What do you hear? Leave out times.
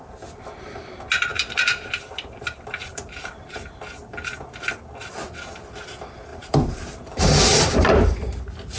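Hand tools being handled.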